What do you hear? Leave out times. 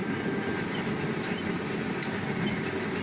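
John Deere 3520 sugar cane harvester running steadily while harvesting, heard from inside its cab as a constant engine and machinery drone, with scattered faint ticks.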